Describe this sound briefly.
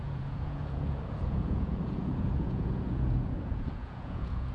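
Road traffic on a city avenue: a steady wash of passing cars.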